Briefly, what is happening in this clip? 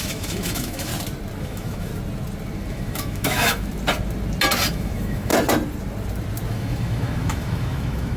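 Metal spatula knocking sharply on a steel griddle several times, with rustling and scraping before it and a low steady hum beneath.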